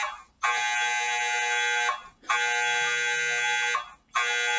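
Smartphone countdown-timer alarm ringing after the time has run out: a steady chord of held tones that sounds for about a second and a half, breaks off briefly and starts again, three times over.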